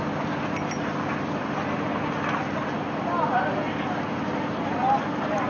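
Train station platform ambience: a steady background hum and noise, with faint, indistinct voices now and then.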